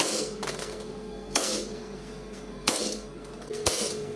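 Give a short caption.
A 1911-style gas blowback airsoft pistol firing, each shot a sharp pop with the slide snapping back.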